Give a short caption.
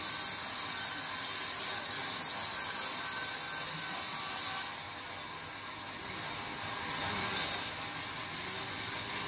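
Large sawmill band saw running steadily, with a loud high hiss while its blade rips lengthwise through a mahogany log.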